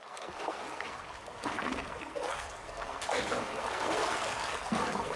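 Ocean waves washing onto a shore, a soft noisy wash of water that fades in at the start and swells and recedes several times.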